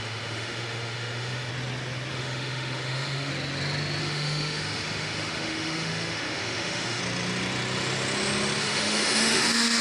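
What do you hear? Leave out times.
Turbocharged diesel engine of an International Harvester Limited Pro Stock pulling tractor under load on the sled. Its revs and turbo whistle climb.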